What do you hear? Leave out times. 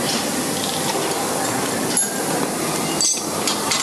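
Steady loud machine noise of a running workshop.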